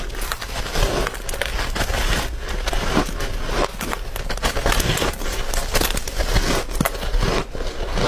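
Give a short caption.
Close-miked biting and chewing of a crisp layered cake of refrozen shaved ice: a dense, continuous run of sharp crunches and crackles as the ice breaks between the teeth.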